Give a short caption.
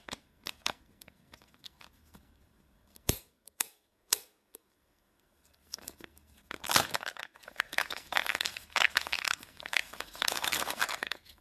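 Crinkling and tearing of a Kinder Joy egg's plastic wrapper being handled and peeled open.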